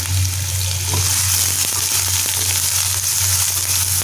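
Freshly added chopped onions, with chopped ginger and garlic, sizzling in hot oil in a nonstick kadai, the hiss growing louder about a second in. A wooden spatula stirs them, with faint scrapes and clicks against the pan.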